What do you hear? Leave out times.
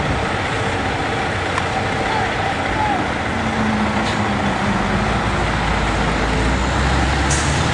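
Heavy truck engine running steadily, a rumble with a hiss over it, its low pitch shifting a little.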